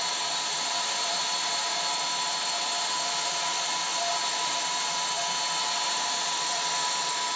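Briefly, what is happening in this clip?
Electric air pump running steadily, a whine over rushing air, filling an inflatable.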